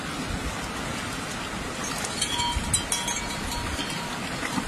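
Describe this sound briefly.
Steady rush of river water.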